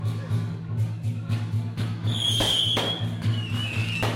Hami St., Datong Dist., Taipei City - Firecrackers and fireworks
temple fair, Firecrackers and fireworks sound
Taipei City, Taiwan